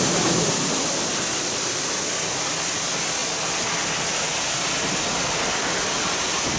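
Reading & Northern 425, a 4-6-2 steam locomotive, and its passenger train passing close at track speed: a loud, steady rushing of wheels on rails, swelling slightly about half a second in as the engine goes by, then carrying on as the coaches roll past.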